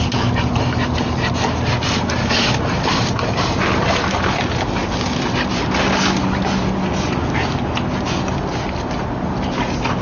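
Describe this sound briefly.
Siberian husky licking a rubber-nubbed tongue-cleaning brush: repeated wet licks and smacks, with panting. A steady low hum runs behind it.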